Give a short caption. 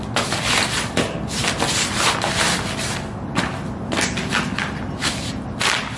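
Ugg boots stomping and shuffling on loose magazine pages over concrete.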